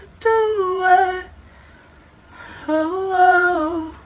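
A woman's voice singing unaccompanied: two wordless, hummed phrases. The first starts about half a second in and steps down in pitch. The second comes in about three seconds in, rising and then wavering down, with a near-silent pause between them.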